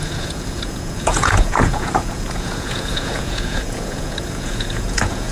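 Welsh corgi snapping up and chewing a homemade gummy treat: a quick burst of clicks and snaps about a second in, then a few fainter mouth clicks.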